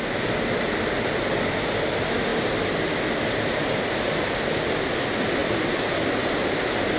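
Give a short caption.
Gorge waterfall pouring close by: a loud, steady rush of falling water.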